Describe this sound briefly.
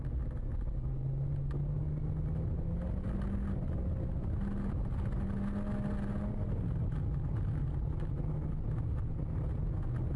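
Car engine running under heavy road rumble.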